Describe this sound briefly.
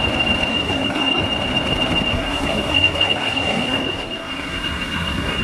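Colas Rail track tamper running along the line on its engine, with a steady high-pitched squeal held on one note throughout.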